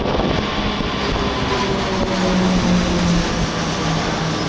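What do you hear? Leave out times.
Three Embraer EMB-314 Super Tucano turboprops passing overhead in formation: a steady propeller drone with a humming tone that slowly falls in pitch as they go over.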